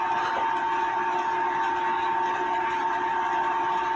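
Small belt-drive electric motor of a watchmaker's lathe running steadily, a constant hum with a higher tone and an even hiss.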